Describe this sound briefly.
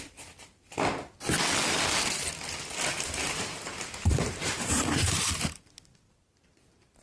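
Packaging being unwrapped by hand: plastic wrap crinkling and tearing and cardboard box flaps being handled, in irregular bursts.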